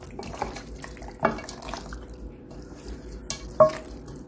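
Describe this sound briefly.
Raw seasoned chicken drumsticks being mixed by hand in a stainless steel bowl: irregular wet squelches and clicks, with occasional knocks of meat against the bowl. A faint steady hum runs underneath.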